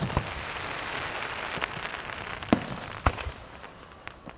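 Aerial fireworks going off: several sharp bangs, the strongest right at the start and about three seconds in, with a steady crackling between them that dies down near the end.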